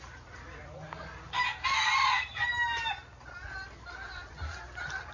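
A gamecock crows once, about one and a half seconds in: a hoarse call lasting about a second and a half that falls in pitch at the end. Other chickens cluck faintly around it.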